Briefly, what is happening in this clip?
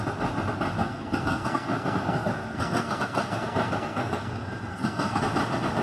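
CN double-stack container freight train rolling past, its wagons' steel wheels running on the rails in a steady, loud rumble that swells and eases slightly as the cars go by.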